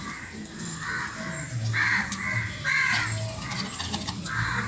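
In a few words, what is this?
animal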